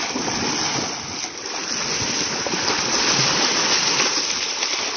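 Muddy pond water churning and splashing as elephants wallow and roll in it.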